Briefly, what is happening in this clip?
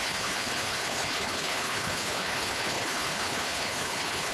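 Rain falling steadily, a loud even hiss throughout.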